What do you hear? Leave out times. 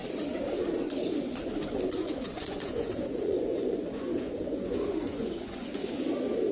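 Many domestic pigeons cooing at once, a continuous overlapping chorus of low, wavering coos.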